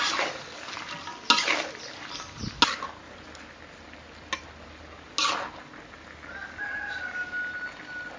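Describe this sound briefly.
A metal spatula scrapes and tosses bean sprouts and tofu in a sizzling wok, in a few separate strokes.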